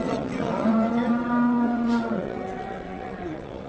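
Cattle mooing in long, steady low calls. The loudest lasts about a second and a half, in the middle, and a fainter call follows and trails off near the end.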